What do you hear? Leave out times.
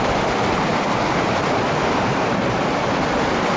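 A steady rush of running water, with irregular low rumbles of wind buffeting the microphone.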